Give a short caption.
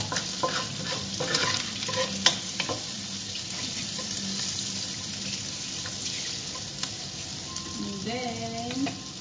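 Ginger and onion sizzling in hot oil in a stainless-steel pot, stirred with a wooden spatula that scrapes and knocks against the pot.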